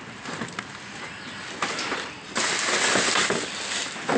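Rustling and light knocking as items are handled in a plastic storage tote: a few faint clicks, then a louder rustle starting about halfway through.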